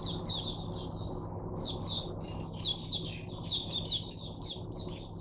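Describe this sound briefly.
Caged white-eye (mata puteh) singing: long runs of fast, high chirping notes in phrases, broken by a few short pauses.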